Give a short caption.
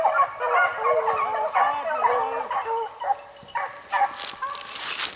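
A pack of beagles baying in full cry on a rabbit's trail, many overlapping yelping bawls at once.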